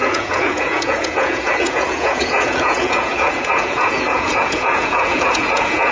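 Garden-scale model steam train running along its track with a steady rhythmic chuffing of about four to five beats a second.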